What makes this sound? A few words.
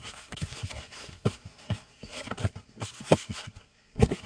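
wiping cloth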